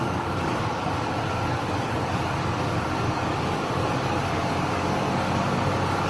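Steady road and engine noise heard from inside a moving vehicle on a highway, an even rumble and hiss that starts abruptly and cuts off at the end.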